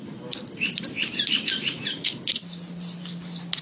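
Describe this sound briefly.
Small birds chirping repeatedly.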